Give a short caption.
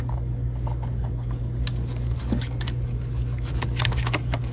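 Plastic clicks and light scrapes of an Apple IIgs space bar keycap and its stabilizer wire being worked onto the keyboard, trying to seat the wire ends in their slots.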